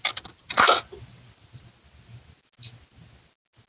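Brief handling sounds of paper being laid and pressed down on a cutting mat: a couple of small clicks, then a short rustle just under a second in, and one faint click near the three-second mark.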